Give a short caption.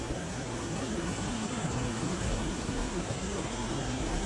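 Steady rush of whitewater from river rapids.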